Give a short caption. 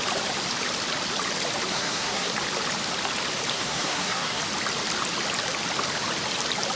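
Shallow mountain stream running over stones: a steady rushing of water.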